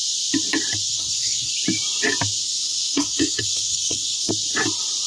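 Steady outdoor insect chorus, an even high-pitched hiss throughout, with a dozen or so short knocks and clinks scattered through it.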